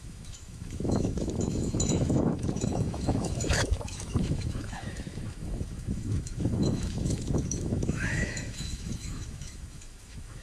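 Rubbing and scuffing of a body-mounted camera moving with a climber jamming up a granite finger crack, as tape-gloved hands and clipped gear shift against the rock. The sound comes in uneven swells, with one sharp click about four seconds in.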